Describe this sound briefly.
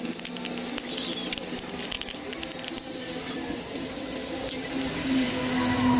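A metal spoon clicking and scraping against a metal saucepan, scraping a thick topping out of it.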